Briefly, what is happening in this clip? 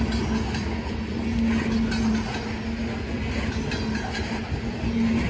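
Freight train of open-top hopper cars rolling past. The wheels rumble steadily on the rails over a steady low hum, with scattered clicking as the wheels cross rail joints.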